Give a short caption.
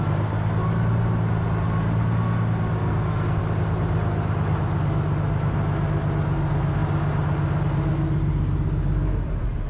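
Semi truck's diesel engine running, rising and falling in pitch as the truck is manoeuvred into a parking spot.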